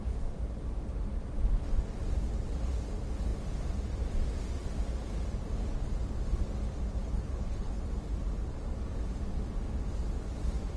wind in fortifications, Smiltyne, Lithuania
windy day as heard from the remains of old german fortification
Klaipėda, Lithuania, 16 August 2016, ~14:00